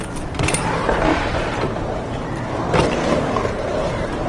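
BMX bike tyres rolling on a concrete skatepark bowl, with a sharp clack about half a second in and another about three seconds in from the bike landing and rattling.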